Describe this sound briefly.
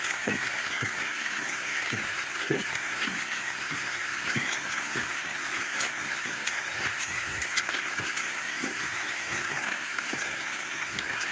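Muddy storm runoff rushing steadily down a flooded arroyo, with irregular raindrops tapping close by.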